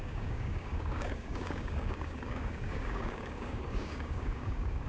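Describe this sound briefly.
Wind rushing over the microphone of a mountain bike descending a rough dirt trail, with tyre noise and a steady run of clicks and knocks from the bike rattling over the ground.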